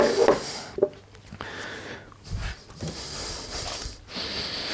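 A small wooden box being handled on a workbench: a few light wooden knocks in the first half second, a dull thump a couple of seconds later, then faint rubbing.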